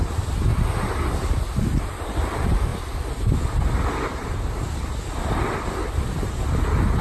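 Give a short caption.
Wind buffeting the microphone of a camera carried by a snowboarder riding downhill, over the hiss of the board sliding on packed snow.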